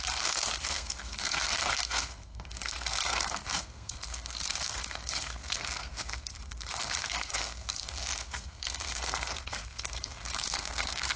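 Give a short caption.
Clear bead slime packed with plastic pony beads being squeezed and kneaded by hand, giving a crunchy crackle and click of beads grinding together in the sticky slime. The crackling comes in repeated swells with each squeeze.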